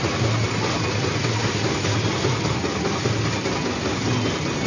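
Steady, low, engine-like mechanical rumble without a break.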